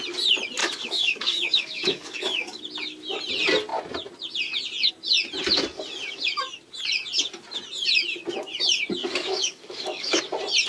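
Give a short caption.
Chickens clucking and calling, over a dense, steady chatter of short high-pitched chirps.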